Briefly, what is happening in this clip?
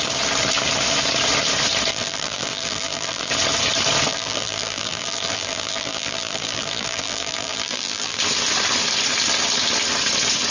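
Pork fat sizzling steadily with a fine crackle as it fries down into lard.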